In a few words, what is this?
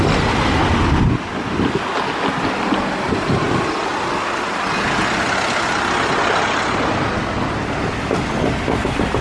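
motor vehicle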